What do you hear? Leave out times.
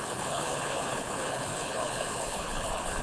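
LPG camping burner running steadily under a titanium pot of water, a continuous rushing hiss, while the water heats toward the boil.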